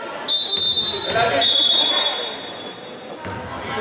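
Referee's whistle blown in one long blast of about three seconds, starting about half a second in and dropping slightly in pitch partway through.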